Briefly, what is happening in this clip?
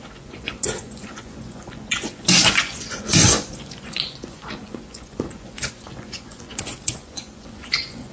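A person slurping and chewing instant noodles close to the microphone.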